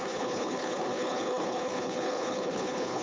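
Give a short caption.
Farm tractor engine running steadily with a front loader.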